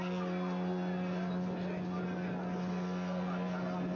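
Horn of the cruise ship MSC Seashore sounding a single steady, low blast, with people's voices faintly behind it.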